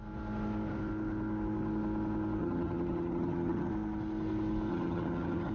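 Outboard motor of a small aluminium fishing boat running steadily under way, a constant drone with water and hull noise. It comes in just after the start.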